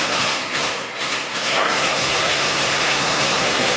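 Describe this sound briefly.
Ford Model T's four-cylinder flathead engine idling in a steady, even run.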